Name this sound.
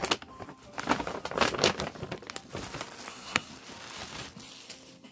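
tissue paper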